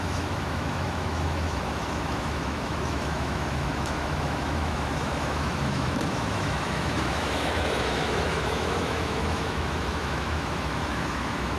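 Steady road traffic noise with a low engine hum from nearby vehicles, and a single sharp click about six seconds in.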